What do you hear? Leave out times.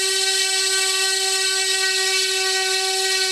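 A 2212 brushless motor spinning a propeller on a thrust test stand at about 11,500 rpm, powered by a 3S 18650 Li-ion pack. It makes a steady, even-pitched whine.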